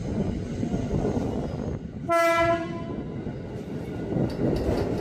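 KRL Commuter Line electric train running into the station, with one short horn blast a little over one and a half seconds in, a single steady tone lasting under a second. The train's running noise grows toward the end as it draws alongside the platform.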